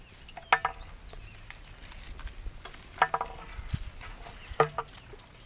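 Chicken clucking: three short calls about two seconds apart, with a few faint high chirps between them.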